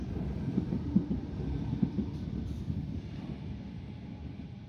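Sydney Trains Tangara eight-car electric train running out past the platform and receding, its wheels clicking over rail joints in the first couple of seconds, then a rumble that fades steadily away.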